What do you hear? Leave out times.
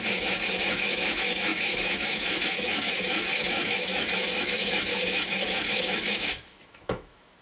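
A coarse 120-grit Edge Pro stone rasps back and forth along the edge of a CTS-20CP steel knife blade, grinding a new bevel.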